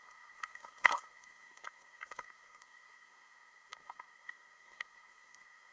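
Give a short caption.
Underwater sound in shallow sea water: a faint steady hiss with a thin high tone.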